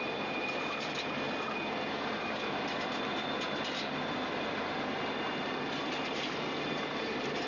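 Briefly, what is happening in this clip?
Carrot harvester running, its web conveyors and elevator carrying carrots and soil: a steady mechanical rattle with a constant high whine and a few sharp knocks.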